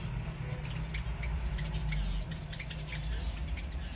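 Black-cheek zebra finches calling from a small wire cage: short, high, repeated chirps several times a second, with a few longer downward-sliding calls near the end, over a steady low rumble.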